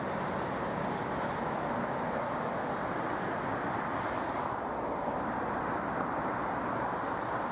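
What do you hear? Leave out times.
Rolls-Royce Trent 1000 engines of a British Airways Boeing 787 climbing away after takeoff, a loud steady jet roar.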